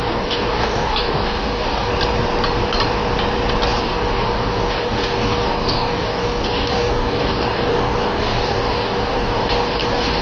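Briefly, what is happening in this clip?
Suzuki GSX-R600 front wheel spinning freely on a stand, with light, irregular ticking over a steady hum.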